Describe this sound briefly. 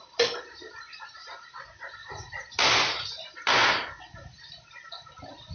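Cleaver chopping a thin dry branch into kindling on a round wooden chopping block: four sharp chops, unevenly spaced.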